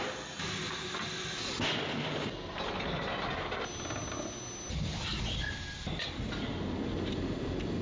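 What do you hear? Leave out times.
Heavy metalworking shop noise. Metal parts clank and knock over running machinery.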